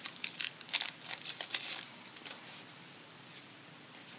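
Foil wrapper of an Upper Deck SPx hockey card pack crinkling and tearing as it is ripped open, a dense run of crackles for about two seconds, then only a few faint rustles as the cards come out.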